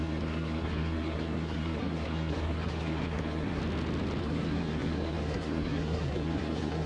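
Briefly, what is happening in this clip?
Cessna 152's four-cylinder Lycoming engine running steadily under a heavy rush of wind over the wing-mounted action camera.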